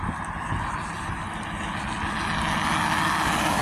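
A car approaching along the road, its tyre and engine noise growing steadily louder.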